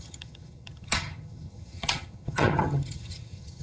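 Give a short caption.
Scattered small clicks, taps and rustles of gloved hands and needle-nose pliers working wires into a circular saw's plastic handle housing.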